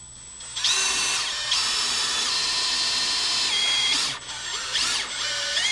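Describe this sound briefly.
Hand-held power drill boring a hole in a steel bracket, to be tapped for threads afterwards.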